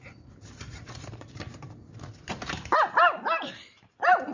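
Small dog, a Shih Tzu, barking: three quick barks about three seconds in and another just after four seconds.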